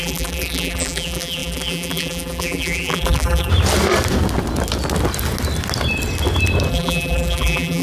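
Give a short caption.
Wood fire crackling on a fire-pit plate.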